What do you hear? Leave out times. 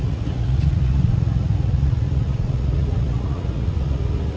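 Steady low background rumble.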